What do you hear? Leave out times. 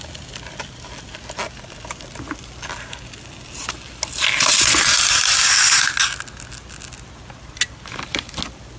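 Fingers pressing and squishing slime and a soft stress ball, making scattered crackles and sticky clicks.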